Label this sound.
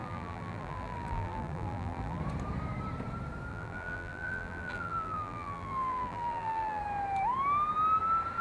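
siren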